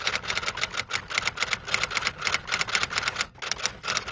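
Typewriter keys clacking in a fast, slightly uneven stream of sharp clicks, several a second, with a couple of brief pauses.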